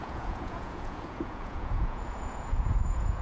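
Outdoor street ambience: a steady hum of road traffic, with wind buffeting the microphone in an uneven low rumble from about halfway through.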